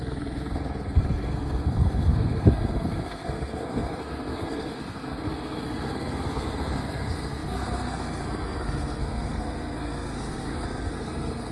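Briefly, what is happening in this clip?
BMW R1100GS boxer twin running at low revs as the motorcycle creeps through slow-speed manoeuvres, steady throughout.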